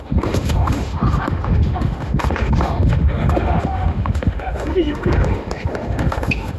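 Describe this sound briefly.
A doubles tennis point on a hard court: sharp racket strikes and ball bounces, players' footsteps, and players' voices calling out.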